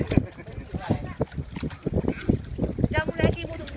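Several people's voices talking over one another, with a higher-pitched call about three seconds in, amid short knocks.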